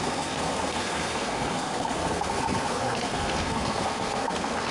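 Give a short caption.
Cornish cross chicken bubbling away in a Dutch oven over a burner: a steady simmer with many small pops.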